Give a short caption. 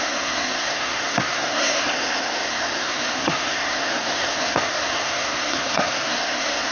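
Cleaver-style knife chopping a red onion on a wooden cutting board.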